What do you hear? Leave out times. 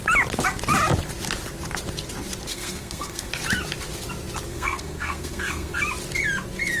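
Young puppies whimpering and yipping in many short, high-pitched cries, some bending up or down in pitch, with small scratches and clicks from their claws on the plastic tub. A faint steady hum runs underneath.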